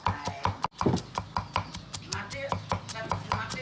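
Cleaver chopping garlic cloves on a round wooden chopping block, in rapid, even knocks of about five a second.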